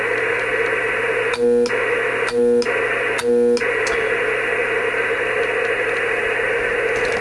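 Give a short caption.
ICOM IC-756 HF transceiver putting out a steady hiss with a hum and a whine through its speaker: the audio interference that comes with keying up, the transmit fault being chased.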